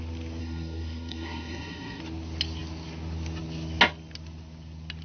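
A single sharp metallic clink about four seconds in, with a few faint ticks, from adjustable wrenches and a -6AN hose fitting being handled, over a steady low hum.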